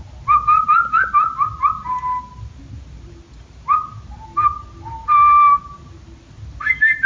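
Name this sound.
parrot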